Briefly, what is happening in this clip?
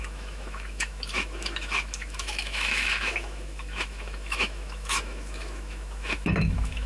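A man biting and chewing a raw red onion, giving irregular crisp crunches.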